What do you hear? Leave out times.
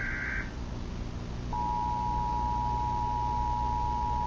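Emergency Alert System tones for an Emergency Action Notification.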